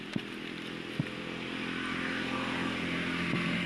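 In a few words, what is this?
vehicle engine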